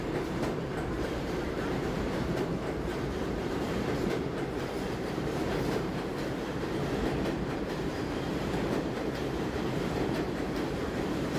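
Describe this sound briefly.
R62 subway cars of a 3 train leaving the station and picking up speed: a steady loud rumble of steel wheels on rail, with repeated clicks as the wheels cross rail joints.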